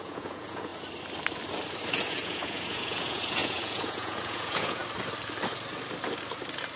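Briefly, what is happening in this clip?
Riding along a rough, potholed dirt road on a moving vehicle: steady tyre and wind noise with frequent rattles and knocks from the bumpy surface.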